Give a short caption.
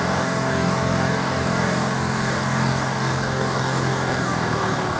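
The diesel engine of a 1977 JCB 2D Mk 2 backhoe loader idling steadily, freshly repaired with one new piston and two new cylinder liners.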